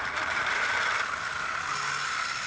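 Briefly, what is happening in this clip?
A 3D-printed tank's brushless-motor drive running through straight-cut 3D-printed spur gearboxes, the gears whirring and rattling steadily as it drives. It is a noisy drive because the gears are flat spur gears rather than helical.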